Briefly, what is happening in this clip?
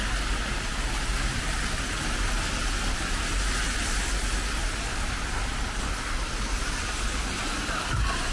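City street traffic.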